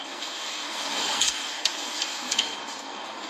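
Metal spoon clinking and scraping against a plate of rice. There are a few sharp clinks and knocks between about one and a half and two and a half seconds in, over a steady hiss.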